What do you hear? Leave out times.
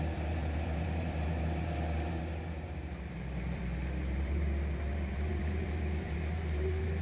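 Concrete mixer truck's diesel engine running steadily while it discharges concrete down its chute.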